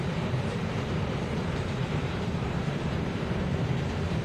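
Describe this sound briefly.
Steady running noise of a moving New York City subway train heard from on board.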